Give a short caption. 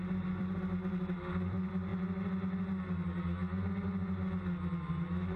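Small two-stroke gasoline engine of a 1/5-scale off-road RC car running close up, held at a steady high speed with its pitch wavering only slightly.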